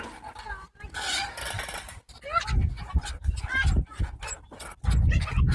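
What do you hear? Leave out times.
Knocks, rattles and wind rumble from a phone microphone moving with a playground swing, with faint voices and breathing.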